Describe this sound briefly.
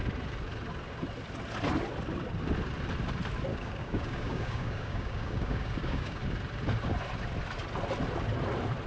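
Fishing boat under way, its engines running under steady rumbling wind noise on the microphone, with irregular surges in loudness.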